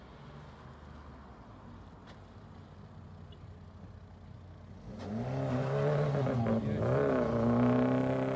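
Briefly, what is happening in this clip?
Car engine running at low revs.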